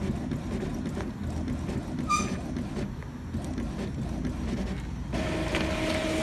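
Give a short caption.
Epson L3110 inkjet printer powering up and running a nozzle-check print.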